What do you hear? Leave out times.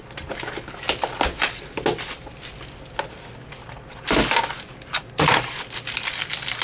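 Plastic wrapper of a Panini Court Kings basketball card pack crinkling as it is torn open by hand, with cards rustling. A run of short, sharp crackles.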